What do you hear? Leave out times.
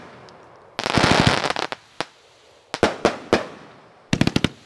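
A 500-gram, 25-shot firework cake firing.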